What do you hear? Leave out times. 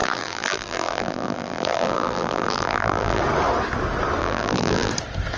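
Skateboard on concrete: wheels rolling, with sharp clacks of the board hitting the ground.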